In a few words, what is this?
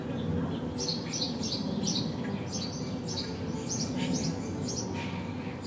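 sparrow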